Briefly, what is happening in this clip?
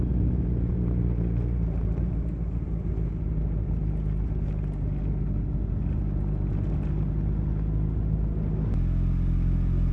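Motorcycle engine running steadily while being ridden.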